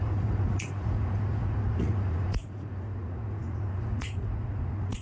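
Nail nipper snipping at an ingrown big toenail: four sharp clicks about a second or so apart, with a fainter click between the first two, over a steady low hum.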